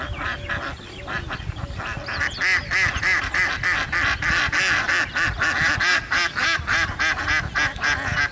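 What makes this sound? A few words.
duck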